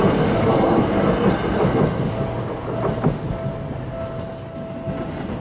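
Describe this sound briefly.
Electric commuter trains pass over a railway level crossing, their wheels clattering on the rails, while the crossing's warning bell keeps ringing.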